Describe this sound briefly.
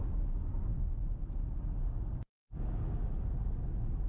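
Road and engine noise heard inside a moving car's cabin.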